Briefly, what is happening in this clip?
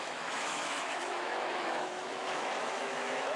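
A pack of winged RaceSaver sprint cars, running 305 cubic-inch V8s, racing at speed around a dirt oval. Their engines make a loud, continuous roar whose pitch rises and falls as the cars pass.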